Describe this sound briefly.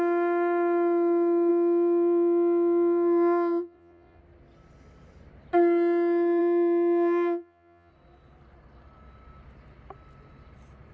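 Conch shell trumpet blown in two steady blasts, each on one held note, starting abruptly.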